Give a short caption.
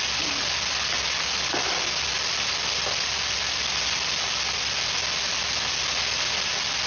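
Crinkle-cut french fries frying in hot oil in an electric deep fryer: a steady sizzle that holds at one level throughout.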